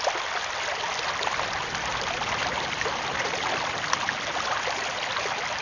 Streams and the sea, The weather is very hot
Zoom H2n MS+XY